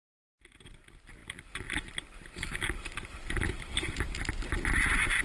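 Divers' gear being handled beside a car: irregular clicks, knocks and rustling that start after about half a second of silence and grow louder, loudest about five seconds in.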